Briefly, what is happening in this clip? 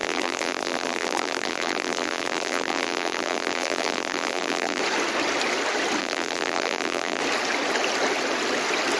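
A brook running steadily: an even, unbroken rush and babble of flowing water.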